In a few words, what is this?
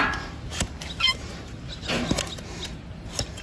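hoof knife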